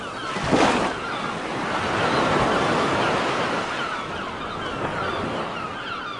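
Sea surf washing in steadily, with a sudden loud rush about a second in and a swell after it, fading out at the end.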